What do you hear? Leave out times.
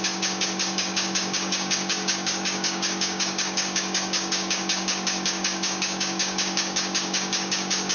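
Hydraulic press pump running steadily under load with a fast, even pulsing and a steady hum while the ram slowly presses down.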